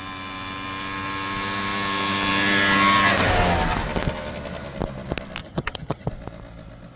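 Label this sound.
small engine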